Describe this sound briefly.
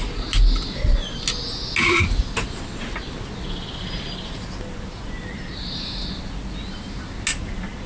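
Light metallic clicks and clinks of a screwdriver and small metal parts as an old hair drier's electric motor is taken apart by hand, scattered and irregular.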